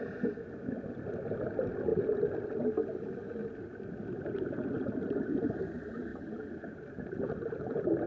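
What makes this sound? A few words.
bubbles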